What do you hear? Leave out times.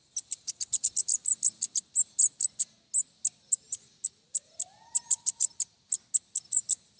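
Bananaquit (sibito) singing.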